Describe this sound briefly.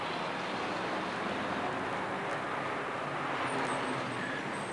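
Steady street traffic noise: a continuous rush of passing cars.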